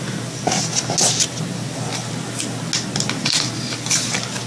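Magic: The Gathering cards in plastic sleeves being handled and sorted by hand: faint, scattered clicks and brief rustles, the sharpest click about three and a half seconds in.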